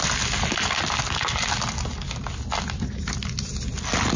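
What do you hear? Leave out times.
Pressed gym chalk reforms being crushed and crumbled by hand into powder: irregular crunching and crackling with soft powdery rustles, over a steady low hum.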